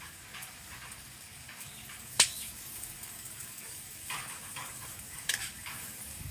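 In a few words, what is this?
spoon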